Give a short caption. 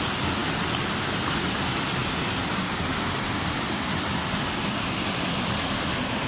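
Steady rush of falling and flowing water from a small waterfall and its stream, an even noise that does not change.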